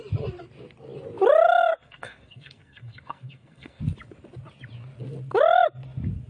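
Chickens clucking, with two loud calls that rise and fall in pitch, about one and a half seconds in and again near the end, among many small scattered clucks.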